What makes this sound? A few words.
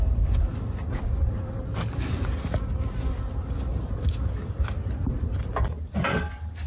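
cooking pot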